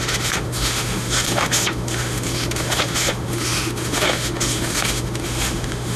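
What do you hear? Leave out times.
Old, brittle paper coupon strips rustling and crinkling as fingers flip, bend and fold them, in uneven bursts.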